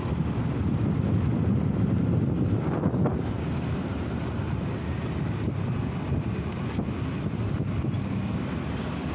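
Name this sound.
wind noise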